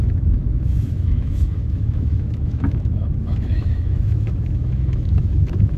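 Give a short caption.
Alfa Romeo Spider V6 rolling down a snow-covered road on snow chains, heard from inside the cabin: a steady low rumble with scattered light knocks.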